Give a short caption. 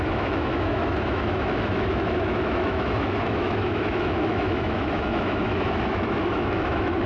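Lockheed Martin F-35B hovering in vertical-landing mode, its F135 jet engine and shaft-driven lift fan running at high power: steady, loud jet noise with faint whining tones over it.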